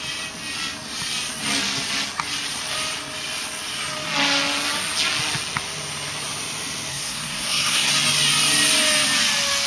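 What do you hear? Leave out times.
Align T-Rex 250 micro electric RC helicopter in flight: its motor and rotor whine wavers up and down in pitch as it manoeuvres.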